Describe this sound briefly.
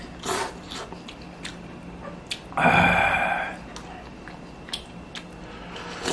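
A person slurping instant ramen noodles and chewing.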